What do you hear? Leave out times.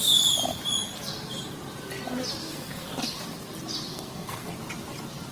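Long-tailed macaque screaming.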